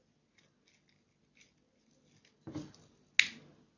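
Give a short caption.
Small plastic parts of a toy spinning-top watch being handled: faint scattered clicks.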